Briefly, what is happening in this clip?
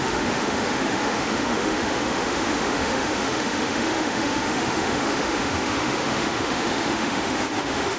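Steady, loud rush of a rain-swollen river in flood, with white water churning through a dam's open spillway gates and over rapids.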